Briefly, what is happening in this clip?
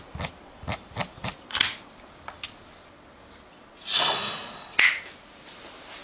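Handling sounds of an ASUS ROG gaming laptop.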